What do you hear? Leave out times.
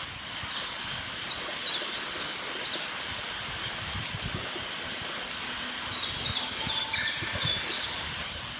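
Wild birds calling in several bursts of quick, high chirps over a steady outdoor background hiss.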